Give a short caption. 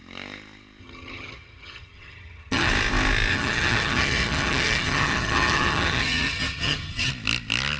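Honda CRF450R four-stroke single-cylinder dirt bike engine revving hard and accelerating, with its pitch climbing repeatedly as it pulls through the gears.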